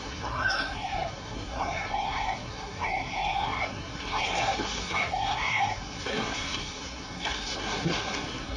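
A gull calling five times over about six seconds, each call a drawn-out, arching note, over the steady rush of river water. A short low thump comes about seven and a half seconds in.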